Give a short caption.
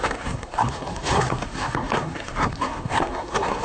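Gloved hands working a rubber drive belt off a Yamaha snowmobile's secondary clutch sheave: the belt rubs and scrapes on the aluminium sheave, with a series of sharp clicks and knocks.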